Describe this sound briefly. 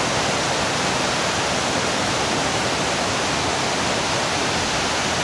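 Seasonal stream running full and cascading over rocks: a steady, even rush of water.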